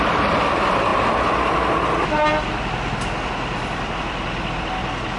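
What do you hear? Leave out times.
Class 35 Hymek diesel-hydraulic locomotive's engine running as it passes.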